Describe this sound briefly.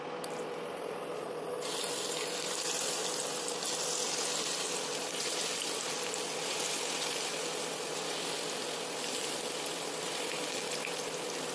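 Batter-coated pakoras deep-frying in hot oil, a steady sizzle of bubbling oil.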